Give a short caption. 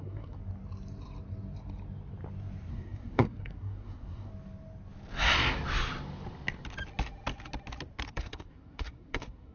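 Edited sound-design effects: a low rumble that builds up.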